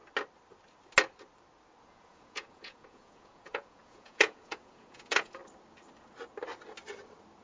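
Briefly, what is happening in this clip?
Hard plastic clicks and knocks, about ten at irregular times, from the plastic housing of an Evetek decoy alarm box being pressed together and handled.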